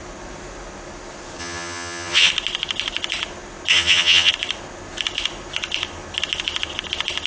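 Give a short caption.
Mechanical keyboard typing: Cherry MX Black Clear Top (New Nixie) linear switches with Krytox-lubed stems, in a Frog keyboard with an aluminum plate and no foam or dampening, under CRP Desko keycaps.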